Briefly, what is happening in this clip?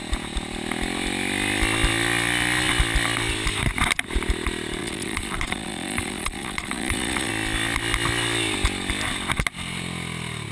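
Dirt bike engine running under way on a rough trail, its revs rising and falling as the rider works the throttle.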